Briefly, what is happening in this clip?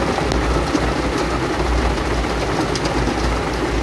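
Heavy rain falling on a stopped car's roof and windshield, heard from inside the cabin as a steady hiss with a few sharp taps.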